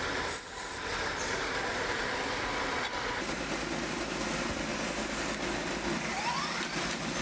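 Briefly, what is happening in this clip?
Steady mechanical noise of factory machinery running.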